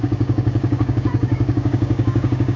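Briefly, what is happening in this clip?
Suzuki Raider 150's single-cylinder four-stroke engine idling steadily through its stock exhaust, which has a catalytic insert fitted in the pipe.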